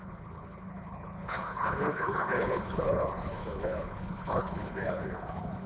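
A steady low mechanical drone. About a second in, a louder running noise joins it, with faint distant voices over it.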